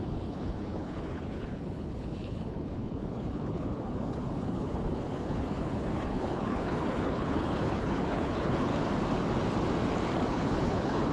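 Ocean surf washing on a beach, with wind on the microphone. The wash builds gradually louder through the second half.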